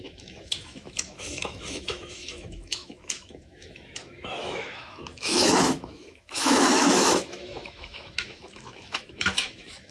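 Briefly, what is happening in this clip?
Close-up eating sounds of thick fried noodles.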